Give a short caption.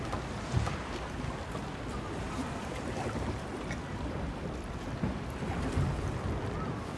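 Steady ambience of a wooden sailing ship at sea: water washing against the hull and wind, with a few faint knocks.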